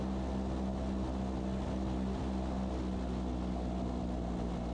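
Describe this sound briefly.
Boat engine running at a steady cruising speed as the boat skims across shallow flats, a constant drone.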